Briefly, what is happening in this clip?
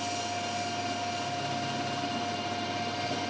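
Metal lathe running with a steady whine while a cutting tool turns a small brass part, the cuts coming in several separate passes with short gaps between them.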